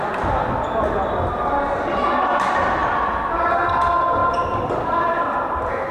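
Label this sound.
badminton racket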